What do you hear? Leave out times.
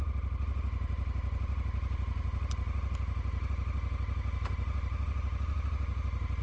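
Motorcycle engine running steadily with a deep, low rumble.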